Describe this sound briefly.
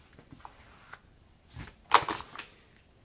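Hands handling and turning floured dough on a silicone baking mat: a few soft taps and thumps.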